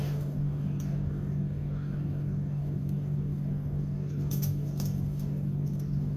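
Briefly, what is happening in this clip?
A steady low hum, with scattered clicks and taps from an African grey parrot's beak working in its metal food bowl and on the cage.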